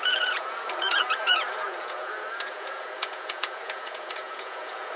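Kitchen knife slicing an onion on a cutting board: faint clicks as the blade meets the board, with two short squeaks in the first second and a half.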